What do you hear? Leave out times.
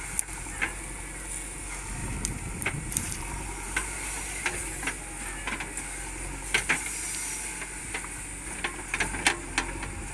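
JCB 3DX backhoe loader's diesel engine running steadily under load while the backhoe digs soil, with frequent short, irregular knocks and clanks from the bucket and arm working.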